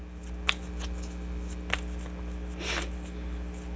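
A tarot deck being hand-shuffled, with a few short sharp card snaps and a soft riffle of sliding cards, over a steady low electrical hum.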